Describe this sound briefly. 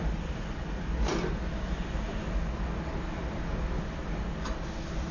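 Electric suburban train running along the track, heard from inside the driver's cab: a steady low rumble.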